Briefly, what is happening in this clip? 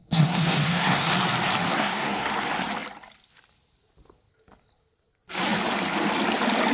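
Water pouring and splashing in four spells.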